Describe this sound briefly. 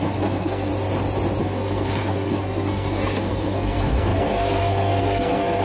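Steady hum and whir of plastics-factory machinery running, with several steady tones.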